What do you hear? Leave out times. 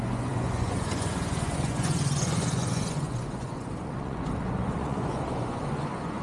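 Road traffic.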